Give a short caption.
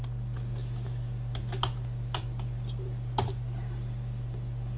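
Computer keyboard keys being typed in a few scattered, irregular taps.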